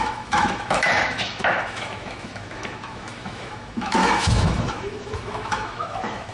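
Plastic tire levers and a tight rubber tire bead being worked over a mountain bike rim with a tire insert inside: scattered clicks and knocks near the start, and a heavy thump about four seconds in.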